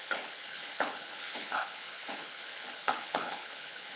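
Chopped onion, green chilli and ginger-garlic paste sizzling in coconut oil in a metal kadai, with a spatula stirring and scraping against the pan. A few sharp scrapes stand out over the steady sizzle.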